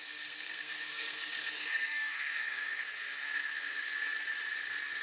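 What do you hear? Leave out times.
Angle grinder with a thin cut-off disc cutting a lengthwise groove into the steel thread of an old head bolt: a loud, high whine in several passes, easing briefly between them.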